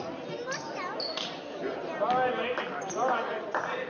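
Basketball being dribbled on a hardwood gym floor, with shouting voices around it and the echo of a large gym.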